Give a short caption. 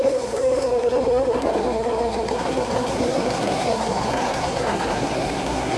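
BART train pulling into the station and slowing to a stop.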